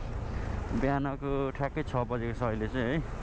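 Steady low rumble of a motorcycle on the move, its engine and road noise mixed with wind on the microphone. A voice talks over it from about half a second in until shortly before the end.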